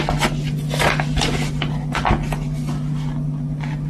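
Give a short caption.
A folded paper poster being unfolded and opened out by hand.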